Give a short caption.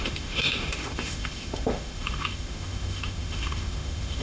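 Close-miked chewing of fried catfish: soft, sparse wet clicks and crackles.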